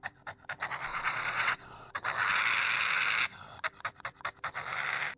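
An animal's rapid breathy huffing with quick clicks, about six or seven a second, and a louder breathy rush about a second long near the middle.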